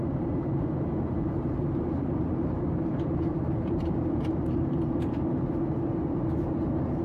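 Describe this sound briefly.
Steady cabin noise of a Boeing 737-800 in flight: the drone of its CFM56-7B turbofan engines mixed with airflow rush, heard inside the passenger cabin.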